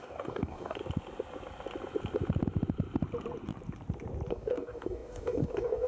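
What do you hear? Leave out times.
Underwater sound picked up by a waterproof compact camera: water moving against the camera and many crackling clicks.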